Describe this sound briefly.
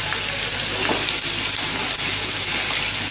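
Chopped onion and garlic sizzling in oil in a non-stick pan over medium-low heat, stirred with a silicone spatula. A steady hiss with scattered small crackles.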